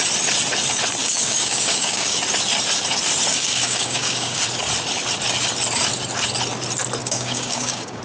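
Long 100-foot tape measure being wound back into its case, the tape sliding through a rag with a steady scraping hiss and rapid clicking from the winding. It slows and stops near the end.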